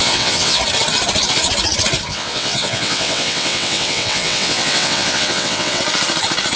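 Small junk engine running steadily, turning the HVAC blower that fans air into a homemade hovercraft base. It drops a little in level for a moment about two seconds in, then carries on.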